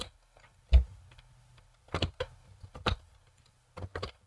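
Scattered light clicks and taps of small model parts and a screwdriver being handled, the sharpest about a second in, with near silence between them.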